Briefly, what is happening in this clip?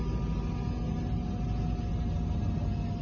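Robinson R66 helicopter in cruise flight, heard from inside the cabin: the steady drone of its turbine engine and rotors, with several held whining tones over a constant low rumble.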